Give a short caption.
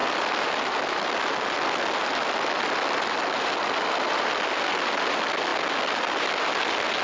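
Motorcycle riding at a steady road speed: a continuous, even rushing noise with no clear engine note or gear changes.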